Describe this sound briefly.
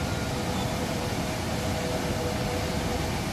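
Muddy flash-flood river water rushing and churning over a weir, a steady loud rush of water.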